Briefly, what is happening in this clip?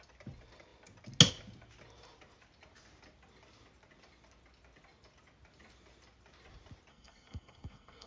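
Several wooden pendulum wall and shelf clocks ticking quietly out of step with each other.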